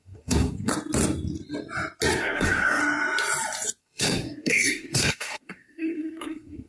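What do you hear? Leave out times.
A fork clinking sharply against a stainless steel bowl and scraping through chopped vegetables as they are mixed.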